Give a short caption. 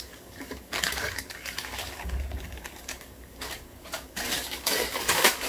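Water boiling hard in a pot on a portable gas stove, with blocks of instant ramen noodles cooking in it.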